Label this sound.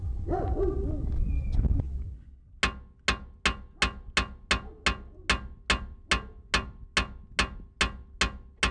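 hammer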